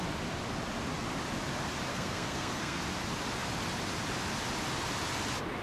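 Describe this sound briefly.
Fast-flowing river cascade: a steady, loud rush of white water over rocks.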